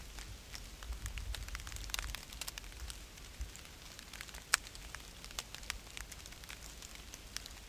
Sound effects > Natural elements and explosions
Rain lightly hitting leaves sounding also like a fire